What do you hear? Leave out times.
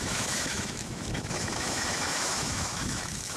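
Wind rushing over the microphone during a downhill ski run, with the hiss of skis sliding over snow that swells and fades.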